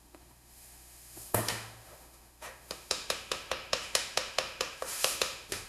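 A spatula patting and tapping the surface of freshly poured homemade soap in a plastic mould: one sharp knock, then a fast, even run of sharp taps, about five a second.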